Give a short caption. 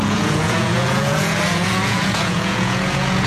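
Sports-car racers, prototypes and GT cars, passing one after another in a continuous stream. Their engines rise and fall in pitch as each car goes by.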